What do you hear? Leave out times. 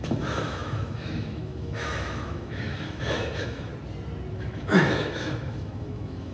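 A man breathing hard from exertion during one-arm kettlebell presses.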